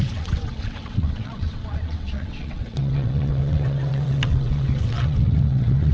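Low wind rumble on a bass boat. About halfway through, a steady low electric hum from the boat's motor switches on and keeps running.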